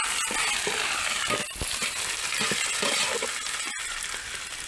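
Chopped shallots, onion and green chillies sizzling in hot oil in a metal pan. A metal spoon scrapes and knocks against the pan as they are stirred. The sizzle eases a little near the end.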